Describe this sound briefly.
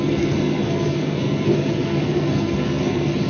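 Boeing 737-800's CFM56-7B jet engines at taxi idle, heard from inside the cabin: a steady drone with a few held tones, and faint scattered clicks and rattles.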